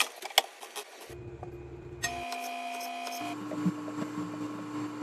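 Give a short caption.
Quick cuts between kitchen sounds.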